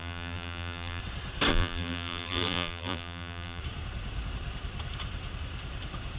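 Motorcycle engine running at low speed in traffic, a steady low rumble. About one and a half seconds in there is a loud sharp knock, and a second, weaker knock about a second later.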